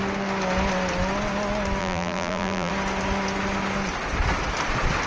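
Heavy rain pouring down in a storm, with a man's voice holding one long, slightly wavering note of the adzan, the Islamic call to prayer, which stops about four seconds in.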